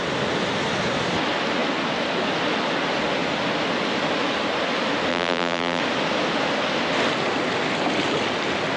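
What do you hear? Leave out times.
Fast white water of the Maligne River rushing through the canyon.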